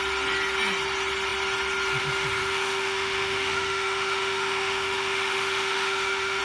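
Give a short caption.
CNC machine's spindle motor running steadily: a constant whine over an even hiss.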